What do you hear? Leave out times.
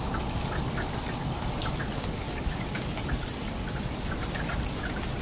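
Steady rain falling on rainforest foliage: an even, unbroken hiss with many separate drop hits scattered through it.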